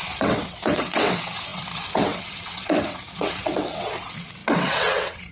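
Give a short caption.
Wooden spoon stirring a thick white sauce in a nonstick pan: repeated, irregular scrapes and knocks of the spoon against the pan.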